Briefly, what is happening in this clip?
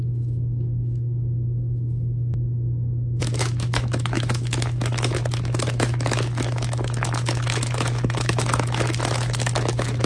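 Handling snack packaging: the foil lid of a Mini Chips Ahoy cup gives a few sharp crackles.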